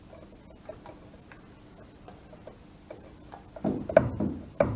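Hand-pumped oil can being worked, its trigger clicking as oil is squirted at a drill bit, with light handling clicks. Faint scattered ticks at first, then a louder cluster about four seconds in with two sharp clicks about half a second apart.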